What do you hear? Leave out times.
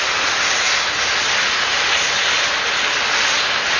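Union Pacific Big Boy 4014, a 4-8-8-4 articulated steam locomotive, blowing off steam low around its cylinders and running gear: a steady loud hiss that slowly grows louder.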